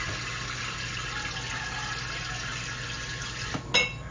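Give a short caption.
Water running in a steady stream, as from a tap into a sink.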